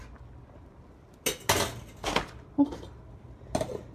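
A stirring utensil knocking against a metal saucepan on the stove, then the pot's lid set on it: a handful of sharp clanks starting about one and a half seconds in, the last near the end.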